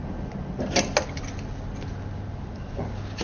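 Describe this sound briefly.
Steady low workshop hum with a few scattered sharp clicks and knocks of hand tools being handled.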